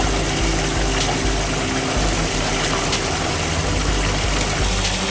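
Water pouring steadily out of two outlet pipes of a pump-fed pond biofilter, a continuous rushing and splashing.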